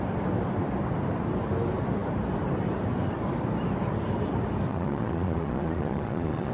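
Steady city street ambience: a low, even rumble of traffic.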